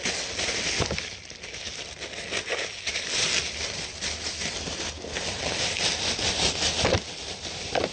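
Thin disposable plastic apron crinkling and rustling as it is unfolded, pulled over the head and tied on, with a few sharper crackles of the plastic.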